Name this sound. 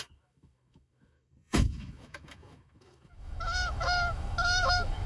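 goose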